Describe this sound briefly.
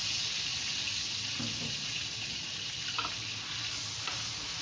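Chopped garlic and onion sizzling in hot oil in a wok, the sizzle slowly easing.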